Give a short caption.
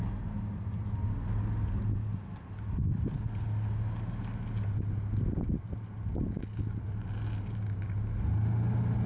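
A 2001 Dodge Ram 1500 pickup's 3.9-litre V6 gas engine running steadily as the truck drives around, with many short thumps of wind on the microphone.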